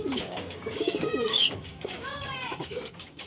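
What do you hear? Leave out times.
Domestic racing pigeons cooing over and over, with sharp taps scattered through.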